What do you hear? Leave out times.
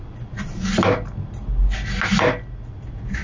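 Chef's knife slicing thick strips of rind off a winter melon, each stroke a short scrape through the firm flesh ending in a knock on the wooden cutting board.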